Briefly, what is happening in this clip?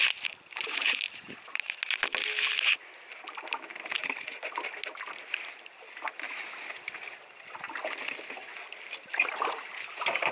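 Close handling noise on a small boat as a fish caught on a sabiki rig is taken in hand and unhooked.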